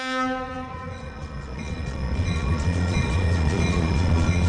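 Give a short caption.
Diesel locomotive air horn blowing the grade crossing signal: two long blasts, a short one.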